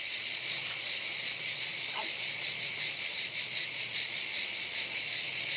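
Steady, high-pitched chorus of insects buzzing without a break.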